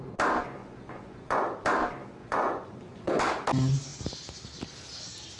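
Slow clapping: single loud hand claps, each with a short echo, about a second apart at first and then quickening, about seven in all. The clapping stops about three and a half seconds in, leaving faint steady background noise.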